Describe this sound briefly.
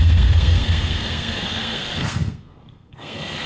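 Power drill with a 7 mm bit boring a shallow hole into a wooden subwoofer-box baffle, in two runs.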